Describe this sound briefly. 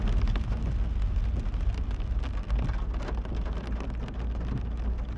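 Heavy rain falling on a moving car, a dense hiss of many separate drop hits over a steady low rumble from the car and the wet road.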